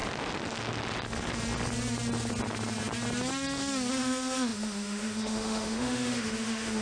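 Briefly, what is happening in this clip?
Brushless motors and propellers of an F550 hexacopter humming steadily, heard from the camera mounted on the craft.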